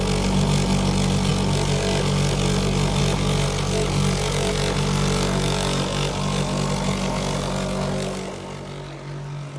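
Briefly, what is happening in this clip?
Shurflo diaphragm pump running steadily, pulling vacuum on maple sap tubing.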